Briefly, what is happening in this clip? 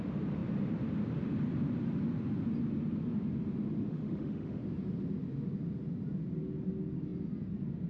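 Union Pacific passenger cars of the Big Boy 4014 excursion train rolling past close by: a steady, low rumble of steel wheels on the rails.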